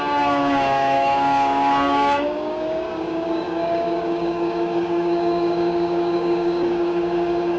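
DeWalt benchtop thickness planer cutting a board, a loud hiss of chips over the motor that stops suddenly about two and a half seconds in as the board clears the knives. The motor then picks up speed and runs on unloaded with a steady whine.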